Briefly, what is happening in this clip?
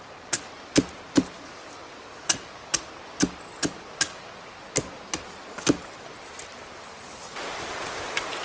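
Hatchet chopping a branch laid across a log.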